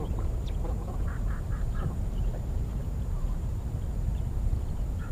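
Duck-like bird calls: short quacking notes in quick runs of three or four, about one seconds in and again near the end, over a steady low rumble.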